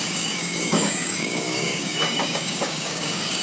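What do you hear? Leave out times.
Oxy-fuel cutting torch hissing steadily as it cuts through a steel truck chassis rail.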